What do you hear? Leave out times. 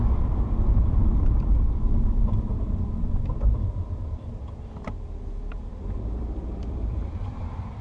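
Alfa Romeo 156 JTS's four-cylinder petrol engine and road noise heard from inside the cabin while driving, a heavy low rumble.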